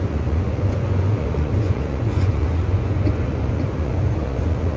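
Steady low rumbling background noise of a large indoor gymnasium hall with many people seated in it, with a few faint clicks.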